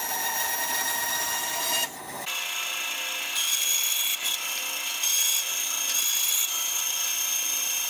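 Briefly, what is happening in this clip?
Bandsaw running and cutting 9mm plywood, a steady whine with several high tones.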